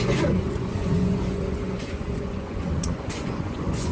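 A steady low motor hum, with a couple of faint wet mouth clicks from licking an ice cream cone.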